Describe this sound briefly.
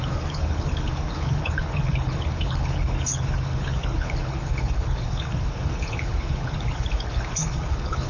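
A shallow brook trickling steadily, with a few sharp clicks.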